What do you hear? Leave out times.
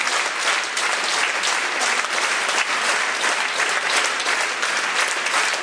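Theatre audience applauding steadily, a dense continuous clapping of many hands for the dancers' bows at a ballet curtain call.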